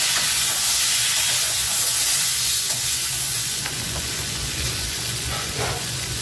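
Potatoes and green peas frying in hot oil in a steel kadai: a steady sizzle, loudest at first while a metal spatula stirs them and slowly easing off. A few light clicks, the sharpest near the end.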